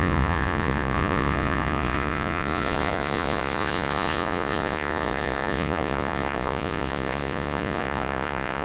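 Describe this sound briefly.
Honda Titan 125 motorcycle's single-cylinder four-stroke engine running as the bike rides along, with wind noise on the microphone.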